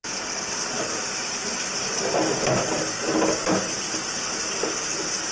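Sewer inspection camera's push cable being pulled back out of the line: a steady hiss with two sharp clicks about a second apart, each with a fainter one just before it.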